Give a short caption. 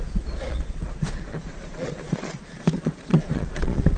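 Footsteps of a man walking through pine-forest litter of needles and twigs under the weight of a red deer hind carried on his back: a rustling, crackling tread.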